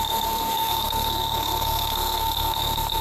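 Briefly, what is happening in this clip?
CNC milling machine thread-milling a four-start worm gear, the spindle running with a steady high whine over the hiss of coolant spraying onto the cut.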